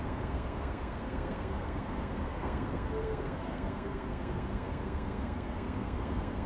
Fremantle Station, Perth, Western Australia - Taking a Train From Fremantle to North Fremantle
Taking the train from Fremantle to North Fremantle. Familiar sounds to the locals.